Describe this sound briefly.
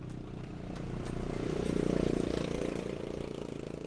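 Motor vehicles passing one after another on a road, each swelling and fading as it goes by.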